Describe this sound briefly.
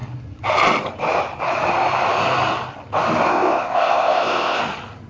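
Electric stick hand blender running in a tall plastic beaker, blending fried onion into yogurt. The motor sound rises and falls as the blade works through the mix.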